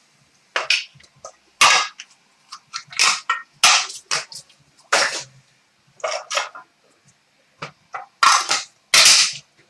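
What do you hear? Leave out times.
A sealed hockey card box being torn open and unpacked by hand.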